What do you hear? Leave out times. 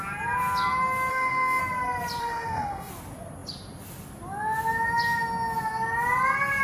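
Cats in a hostile standoff, yowling.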